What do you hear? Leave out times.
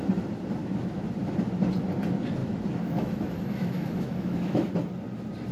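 Tatra-Yug K1M8 tram running along the track, heard from inside the passenger cabin: a steady rumble of wheels on rail with a few sharp clacks over the track.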